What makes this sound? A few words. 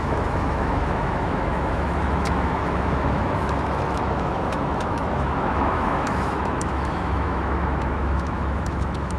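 traffic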